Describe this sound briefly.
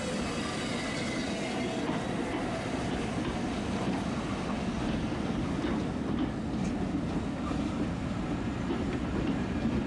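A small steam tank locomotive, the Metropolitan Railway E class tank No.1, draws near with its train and runs past.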